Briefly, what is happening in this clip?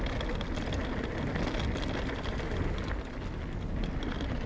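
Mountain bike descending a dirt and gravel trail: a steady rush of wind on the microphone with low rumble, and tyres crunching over loose dirt with small rattles and clicks from the bike.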